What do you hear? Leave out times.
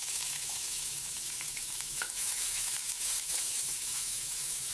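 Ginger-garlic paste frying in hot oil in a nonstick kadai.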